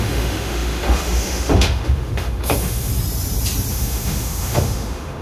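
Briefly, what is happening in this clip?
Power-operated sliding interior door of a Czech Railways passenger coach opening at the press of its button, with knocks and clicks, over a steady low rumble from the train.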